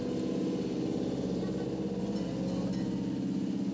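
An engine idling steadily, a low even hum that runs on without change.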